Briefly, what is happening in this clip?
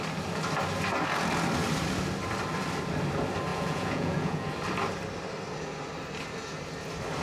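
Bobcat T770 skid steer's diesel engine and a high-flow direct-drive brush mower running under load, a steady drone.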